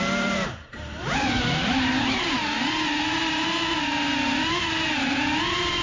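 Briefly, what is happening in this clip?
GEPRC Cinelog cinewhoop's electric motors and propellers whining, the pitch gliding up and down with throttle.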